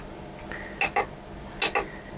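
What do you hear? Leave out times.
VEVOR 737G battery spot welder clicking.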